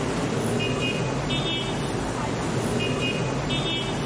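Steady street traffic noise, with short high-pitched toots that come in pairs about a second in and again about three seconds in.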